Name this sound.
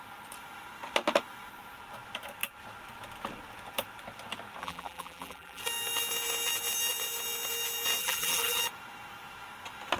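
TIG welder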